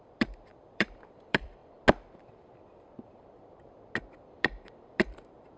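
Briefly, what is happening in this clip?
Homemade billhook chopping into wood on a chopping stump: two heavy blows.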